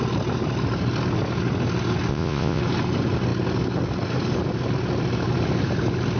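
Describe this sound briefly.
English Electric V12 diesel engine of a Class 37 locomotive running steadily under power as the train moves along, with a constant low drone and a haze of wind and rail noise.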